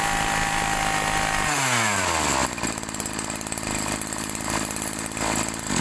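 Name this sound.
brush cutter engine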